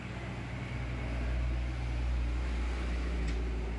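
Steady low mechanical rumble with a droning hum, growing louder about a second in.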